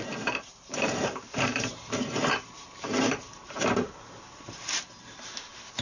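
Cloth rag rubbed over a Land Rover R380 gearbox casing in a run of loud back-and-forth strokes, about two a second, followed by fainter rubbing and a single light knock near the end.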